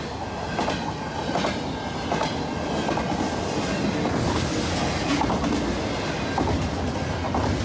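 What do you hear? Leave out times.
Double-stack intermodal freight train's container well cars rolling steadily past close by, steel wheels clicking over rail joints, with a faint, steady high squeal from the wheels.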